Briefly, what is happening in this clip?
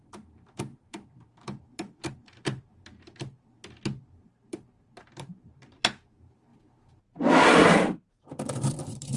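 Small metal magnetic balls clicking as they snap together and apart under the fingers, an irregular patter of sharp clicks.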